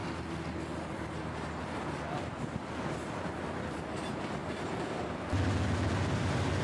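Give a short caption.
Double-stack intermodal freight cars rolling past, wheels clicking over the rail joints.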